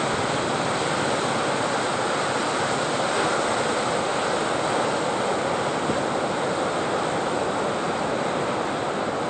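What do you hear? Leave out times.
Ocean surf breaking steadily, a continuous wash of waves.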